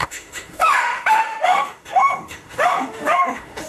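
Welsh corgi yelping and barking in a rapid string of short, high calls, about two a second, in an excited greeting.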